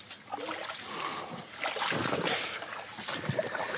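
Boots wading through a shallow creek, with irregular splashing and sloshing of water and brush scraping against clothing. It is loudest about two seconds in.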